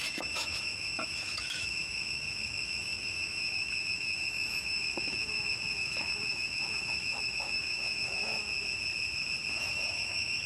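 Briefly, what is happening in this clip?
Cleaver slicing bell peppers on a wooden chopping block, with about seven sharp knocks of the blade on the wood in the first two-thirds. Under them, insects keep up a steady high trill.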